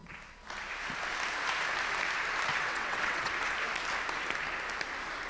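Audience applauding. It starts about half a second in and slowly fades.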